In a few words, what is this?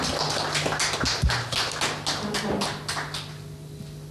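applause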